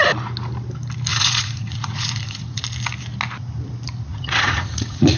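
Bites and chewing of a crisp, flaky cruffin pastry: a few short crunches spread over several seconds.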